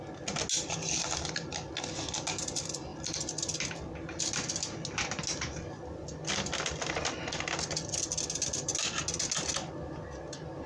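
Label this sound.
tape measure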